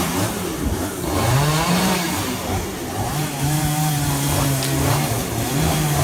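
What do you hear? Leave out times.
Chainsaw running and cutting up a fallen tree, its engine revving up and down over and over.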